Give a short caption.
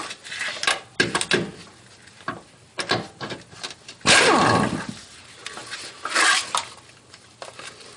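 Metal tools and sockets clinking and clanking against a car's underside while bolts are undone.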